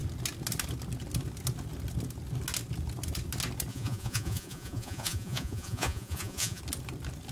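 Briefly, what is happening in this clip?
Wood fire burning on a log grate in a brick fireplace: irregular crackling and sharp pops from the burning logs over a low steady rumble of the flames.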